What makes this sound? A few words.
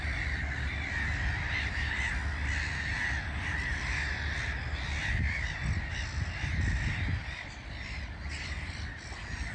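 gulls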